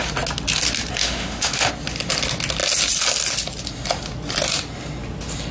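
Plastic wrapper of a trading card booster pack crinkling in several irregular bursts as it is torn open and the cards are pulled out.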